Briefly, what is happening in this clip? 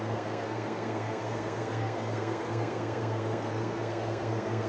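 Electric motor of a carpet roller machine running steadily, a constant low hum with a noisy whir over it.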